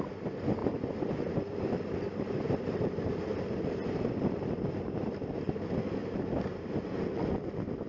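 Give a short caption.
Motorcycle engine running steadily while riding along, with wind buffeting the onboard camera's microphone.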